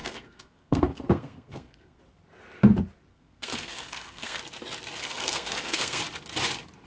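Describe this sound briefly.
Cardboard shoe box and packaging handled.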